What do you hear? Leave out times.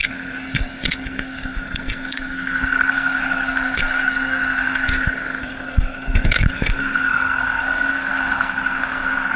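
Underwater sound heard through a GoPro's waterproof housing.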